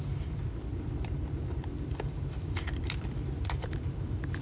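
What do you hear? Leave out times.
Baseball cards being handled: a stack of cards flicked through by hand and a card slipped into a rigid plastic toploader, giving faint, irregular clicks and ticks over a low steady hum.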